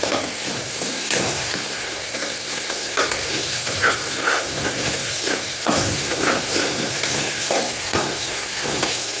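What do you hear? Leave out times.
Tomato, shallots and spices sizzling in hot oil in an aluminium pressure cooker while a steel ladle stirs and scrapes against the pot, giving frequent short clinks over the steady sizzle. This is the stage of sautéing the tomato until it mashes down.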